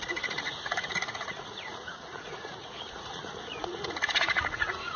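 Vultures squabbling over a carcass: harsh, rapidly pulsing rattling calls mixed with short squeals, in several bouts, the loudest about three and a half to four and a half seconds in.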